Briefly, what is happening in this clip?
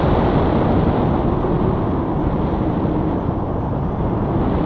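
Steady wind buffeting the microphone of a camera mounted on a paraglider in flight.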